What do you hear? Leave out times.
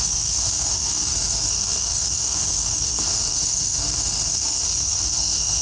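Steady high-pitched drone of summer insects.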